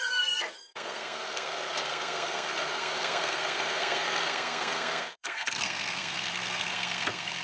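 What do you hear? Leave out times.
Steady engine-like running sounds of miniature model tractors, in several abrupt edited clips.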